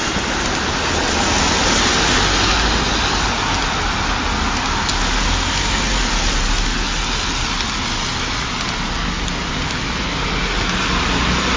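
Street traffic: a steady rumble of road noise with cars passing, swelling twice, about two and a half and six and a half seconds in.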